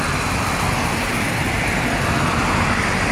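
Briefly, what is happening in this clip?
Busy road traffic, cars and other vehicles passing steadily and loudly.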